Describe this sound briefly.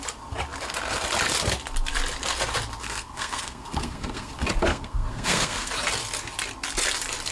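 Packaging of sealed baseball-card packs being torn open and crinkled by hand: irregular rustling and crackling with a few sharper rips.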